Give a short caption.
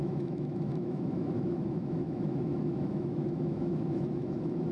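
Steady in-flight cabin noise of a Boeing 767-300 airliner, heard inside the cabin: the even drone of its twin jet engines and the rushing airflow over the fuselage, with a steady low hum.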